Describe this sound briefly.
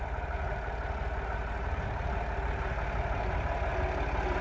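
Massey Ferguson 260 tractor's diesel engine running steadily while it pulls a tine cultivator through the soil.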